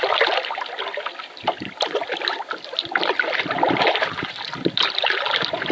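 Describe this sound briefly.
Canoe paddling: water splashing and trickling off the paddle in irregular swells.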